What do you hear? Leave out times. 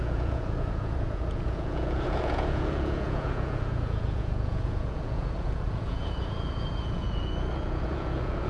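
Motor scooter engine running steadily while riding, with wind and road noise, heard from the rider's helmet camera.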